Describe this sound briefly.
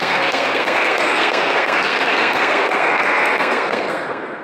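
Table tennis ball clicking off bats and the table in quick rallies, with voices in the hall. The sound comes in two stretches.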